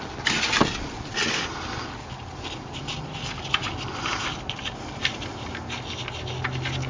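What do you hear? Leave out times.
A gloved hand unscrewing the oil drain plug from the engine's oil pan.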